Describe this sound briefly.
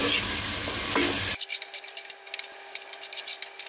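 Potato, mushroom and broccoli curry sizzling in a metal pan, with a metal spatula scraping and knocking against the pan as it is stirred.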